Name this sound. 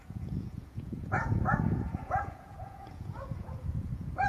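dog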